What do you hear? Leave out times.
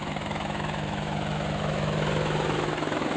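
In-sink garbage disposal running, a steady motor hum with a fast chopping rhythm, getting louder.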